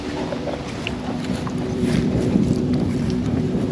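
Wind rumbling on the microphone, with a faint steady low hum underneath.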